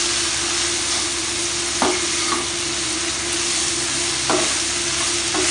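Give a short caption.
Chopped spinach sizzling in oil in a pan as a wooden spatula stirs it.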